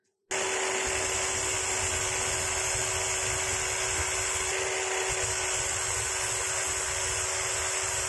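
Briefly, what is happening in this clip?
Angle grinder running and grinding the steel head of an axe, a steady high hiss with a constant whine.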